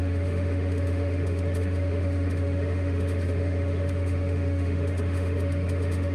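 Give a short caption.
Large farm tractor's diesel engine running steadily as the tractor drives across a field, heard from inside the cab: a deep, constant drone with a steady hum over it.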